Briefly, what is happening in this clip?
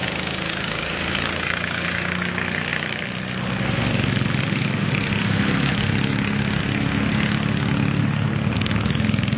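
Rental go-kart engines running as karts lap the track, the engine note swelling and fading as they pass and change throttle.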